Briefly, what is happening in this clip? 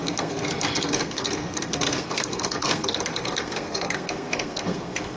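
Quick, irregular light clicks and rattles of metal parts being handled as the lathe's carriage with its toolholder is moved up beside the rotary table, over a faint low hum.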